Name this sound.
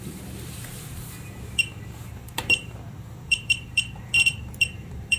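power supply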